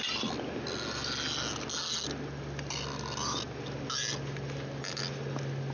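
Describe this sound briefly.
Scattered short, light clinks and scuffs of hands handling a caught trout and metal ice-fishing tackle (hook, rod and slotted ice scoop) on the ice.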